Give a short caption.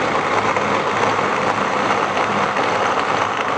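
Moulinex mini food chopper whirring as its blade grinds desiccated coconut and egg white into a paste.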